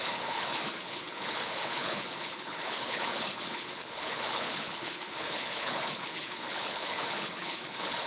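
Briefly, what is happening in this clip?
Duplo twin-tower paper collator and bookletmaker running, feeding sheets: a steady mechanical whirr of rollers and belts with frequent sharp clicks.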